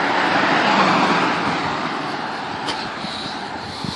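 A car driving past on the street: its road noise swells to a peak about a second in, then fades away.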